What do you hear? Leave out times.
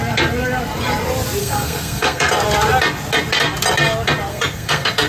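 Metal spatulas clacking and scraping on a large iron tawa griddle as fish katakat is chopped and turned, with food sizzling.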